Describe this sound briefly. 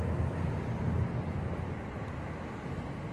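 Steady road traffic noise from passing cars.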